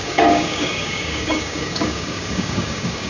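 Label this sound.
stirring pot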